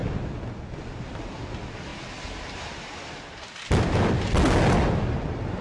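Airstrike explosions on a high-rise: a heavy blast right at the start that trails off into a long rumble, then two more sudden booms about four and four and a half seconds in, each also trailing off slowly.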